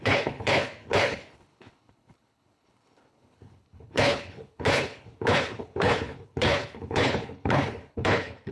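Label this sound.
mallet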